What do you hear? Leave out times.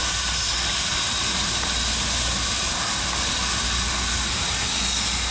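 Norfolk & Western 4-8-0 steam locomotive #475 hissing steam as it slowly pulls away, the sound gradually fading.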